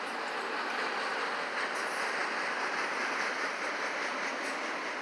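Autorack freight cars of a Norfolk Southern train rolling past: the steady noise of steel wheels running on the rails, with a clickety-clack as the wheels cross the rail joints.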